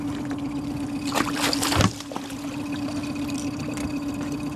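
Boat's outboard kicker motor running steadily at trolling speed, a low even hum over the rush of water. A brief louder noise stands out about one and a half seconds in.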